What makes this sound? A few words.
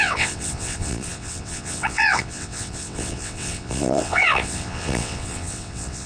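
cat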